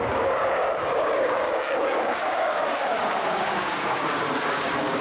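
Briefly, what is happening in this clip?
Radio-controlled Rafale model jet flying overhead. Its engine runs steadily and loudly, and the pitch sweeps slowly up and down as the jet passes and turns.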